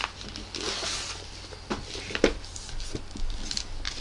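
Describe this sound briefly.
Paper rustling as pages are turned and handled, with a few small sharp clicks and taps between the rustles.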